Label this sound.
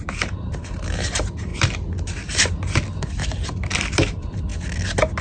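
paper cards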